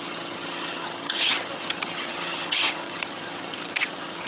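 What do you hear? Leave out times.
Small hand trowel digging in sand.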